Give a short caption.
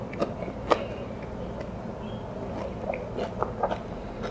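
A bite into a McDonald's apple pie.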